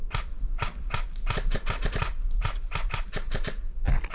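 A fast, irregular run of dry clicks and crackles, then a single louder, sharp crack about four seconds in: the Novritsch SSG-24 spring-powered airsoft sniper rifle firing one shot.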